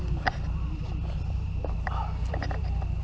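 A steady low hum, like an idling engine, with faint voices in the background and a few soft clicks.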